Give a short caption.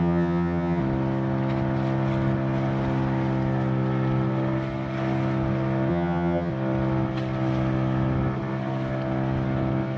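Outboard motor of a wooden pirogue running at a steady cruising speed, a constant engine drone, with wind buffeting the microphone.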